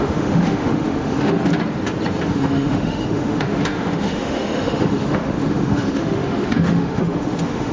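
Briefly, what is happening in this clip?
Doosan crawler excavator's diesel engine running steadily under load while the bucket scrapes and levels soil, with scattered knocks and clicks of the bucket teeth against earth and stones.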